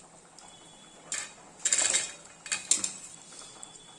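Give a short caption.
Stainless steel bowls clinking and knocking as chopped raw banana pieces are tipped from one bowl into another holding chilli-turmeric spice powder: a scattering of separate clinks and knocks.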